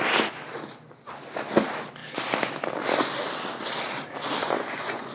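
A sleeping bag being stuffed and compressed by hand into a backpack: fabric rustling and swishing in uneven pushes, with a sharp click about one and a half seconds in.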